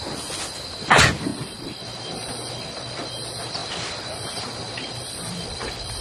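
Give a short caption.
Crickets chirping steadily, a thin high trill with regular higher chirps.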